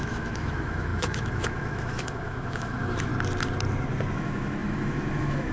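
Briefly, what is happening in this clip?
Mercedes-Benz Citaro city bus's rear-mounted diesel engine idling while the bus stands still, a steady low running note that shifts a little now and then, with scattered small clicks over it.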